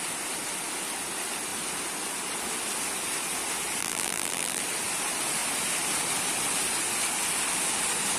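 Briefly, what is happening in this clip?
Muddy floodwater rushing and churning through a street in a steady, loud torrent.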